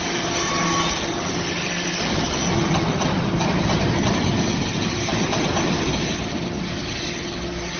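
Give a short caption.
Hydraulic metal-chip briquetting press and its chip conveyor running: a steady hum of the hydraulic pump motor under continuous rattling, scraping mechanical noise.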